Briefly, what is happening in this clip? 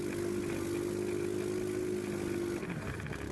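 ATV engine running continuously.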